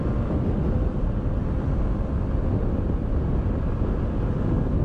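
Motorcycle riding steadily through traffic, heard from the rider's own camera: dense, steady wind and road noise with a faint, even engine tone underneath.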